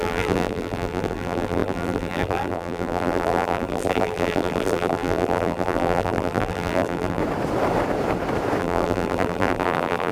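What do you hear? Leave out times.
Wind buffeting the microphone on a warship's open deck, a steady rushing noise with no break.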